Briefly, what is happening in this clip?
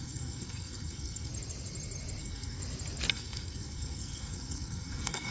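Steady high trill of insects throughout.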